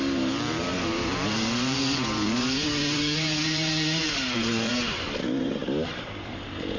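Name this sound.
motorcycle engine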